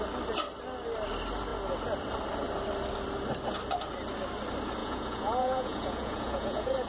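Diesel engine of a Komatsu WB93R backhoe loader running while its bucket digs muck out of a canal, with a steady whine that fades out about two and a half seconds in. People talk in the background.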